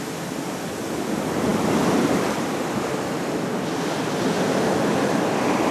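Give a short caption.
Ocean surf breaking and washing up a sandy beach.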